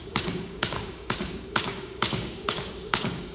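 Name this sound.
jump rope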